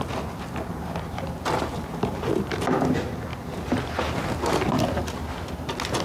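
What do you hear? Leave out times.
Hand tools working a steel brake line: scattered clicks and metal knocks.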